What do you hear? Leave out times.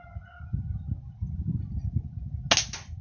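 A toy Glock 18 pellet gun fires a single shot.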